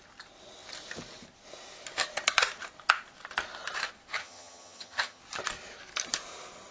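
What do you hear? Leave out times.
Plastic case of a cheap laptop power adapter being pried apart with a metal fork: an irregular run of sharp cracks and clicks as the case gives way, in several clusters with pauses between.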